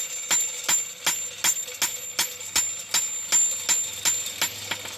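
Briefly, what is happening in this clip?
Blacksmith's hand hammer striking a steel blade on an iron block anvil.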